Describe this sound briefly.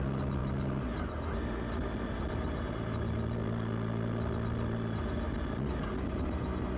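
Motorcycle ridden at a steady cruise, heard from on board: a continuous engine drone under wind and road noise.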